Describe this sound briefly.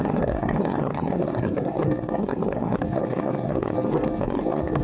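Cyclocross bike ridden fast over dirt and dry leaf litter: a dense, steady crackle and rattle of tyres and bike, with wind buffeting the microphone.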